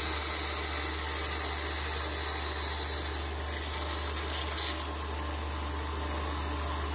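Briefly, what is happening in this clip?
Benchtop band saw running and cutting through a sheet of MDF: a steady motor hum with the blade's running noise.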